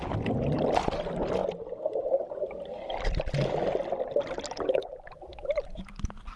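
A splash as the camera plunges into lake water, followed by muffled underwater bubbling and gurgling heard through the submerged camera.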